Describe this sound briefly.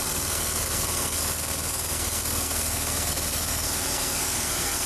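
A small engine running steadily, with a low hum and a strong steady hiss over it.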